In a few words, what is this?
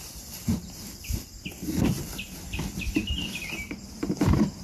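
bird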